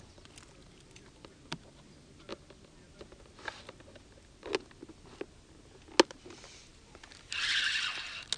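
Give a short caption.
Fishing gear being handled by hand.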